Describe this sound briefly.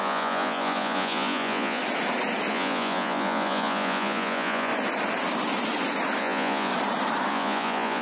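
Road traffic: a steady rush of tyre and engine noise.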